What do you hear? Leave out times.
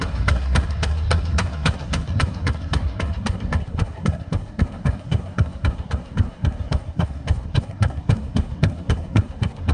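Arrow C-96 single-cylinder gas engine running steadily on a Parkersburg 142 oil-well pumping unit.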